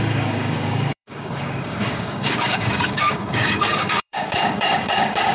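Metal rubbing and scraping on a diesel cylinder head during valve-seat work. It starts with a steady low hum, then irregular scraping, and ends in a run of quick, even back-and-forth strokes, about four a second, as a valve is worked on its seat by hand.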